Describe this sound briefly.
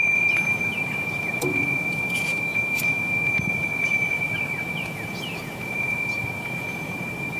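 Small metal bells of a hummingbird wind chime tinkling as it sways: one high, steady bell tone rings throughout.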